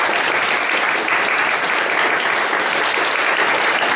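Audience applauding steadily, with many hands clapping.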